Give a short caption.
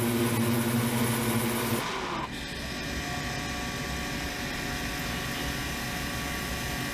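Ultrasonic cleaning tank in operation, its 28 kHz and 72 kHz transducers and degassing/microbubble circulation unit switched by a control box, giving a steady electrical hum and buzz.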